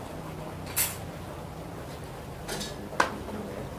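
A metal ladle knocking against a large metal cooking pot, three sharp clinks: about a second in, the loudest around three seconds in, and one near the end.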